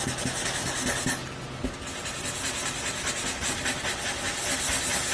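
Felt-tip marker rubbing on paper in quick, repeated back-and-forth colouring strokes.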